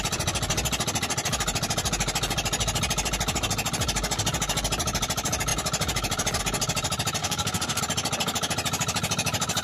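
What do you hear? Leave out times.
Engine of a motorized outrigger fishing boat (bangka) running steadily and loudly while the boat is underway.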